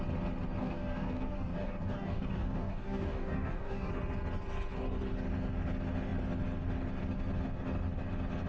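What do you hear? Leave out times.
Speedboat engine running steadily while the boat is underway, over a constant rush of noise.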